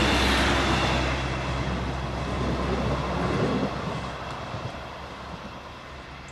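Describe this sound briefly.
A diesel multiple-unit passenger train passes close by on the line.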